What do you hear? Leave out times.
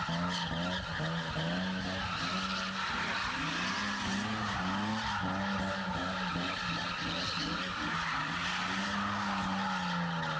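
Car doing donuts on tarmac: the engine is held at high revs, its pitch wavering slightly up and down, while the tyres squeal without a break.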